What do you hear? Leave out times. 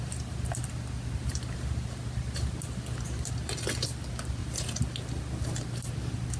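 Purple slime with coins kneaded into it being squeezed and stretched by hand.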